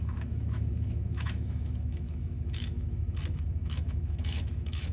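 Ratchet wrench on a tap socket clicking in short runs as it is swung back and forth, turning a thread tap into a stripped head-bolt hole in a Chevrolet LT1 V8 cylinder head to cut threads for an insert. The clicks start about one and a half seconds in and come about twice a second after that, over a steady low hum.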